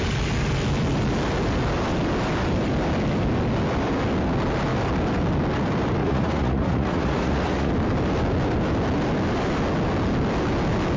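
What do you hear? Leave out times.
Loud, steady wind buffeting on the microphone.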